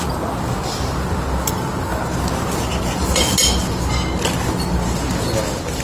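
Steady low background noise with two sharp clinks of tableware, a quarter of a second apart, a little past halfway.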